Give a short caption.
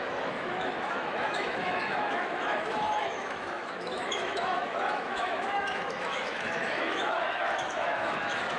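Crowd noise in a school gymnasium during a basketball game: many voices shouting and chattering, with a basketball bouncing on the court.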